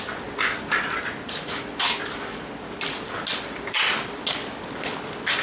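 Footsteps on a wet concrete floor, about two steps a second, the loudest about four seconds in.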